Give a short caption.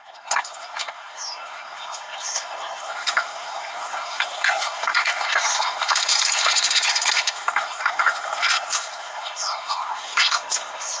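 Hand screwdriver driving screws to fix a wall cabinet on steel angle brackets: scattered sharp clicks and rattles of the screwdriver and screws.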